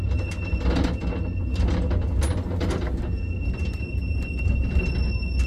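Tram running on its track: a steady low rumble with rattling and clicking, and a high steady whine that drops out for about a second midway.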